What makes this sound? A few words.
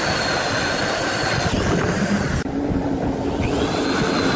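electric drill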